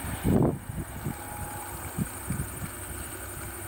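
Wind buffeting the microphone in irregular low gusts, loudest about half a second in and again just before the end.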